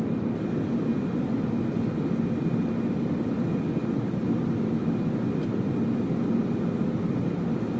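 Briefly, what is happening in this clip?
Steady cabin noise inside an Airbus A320 climbing after takeoff: the jet engines and rushing air drone evenly and deep, with a few faint steady tones running above.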